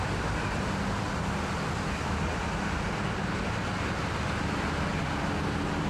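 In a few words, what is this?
boat engine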